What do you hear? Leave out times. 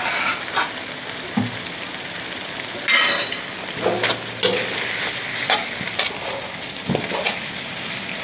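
Onion, tomato and pounded red chilli frying in oil in a metal wok with a steady sizzle, while a slotted metal spatula stirs with repeated scraping and clicking strokes against the pan.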